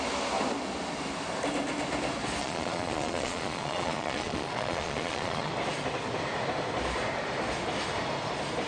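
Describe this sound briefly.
Long container freight train passing close by at speed: a steady, loud rumble of steel wheels on the rails, with a regular clickety-clack as the wagons' wheels cross the rail joints.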